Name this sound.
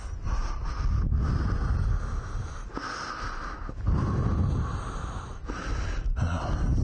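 breathing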